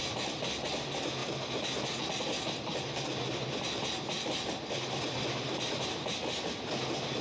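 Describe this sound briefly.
A long rake of Chiki flat wagons loaded with rails rolls past, its wheels clattering steadily and evenly on the track.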